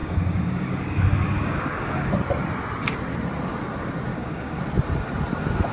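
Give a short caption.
Diesel locomotives hauling an intermodal freight train as it approaches.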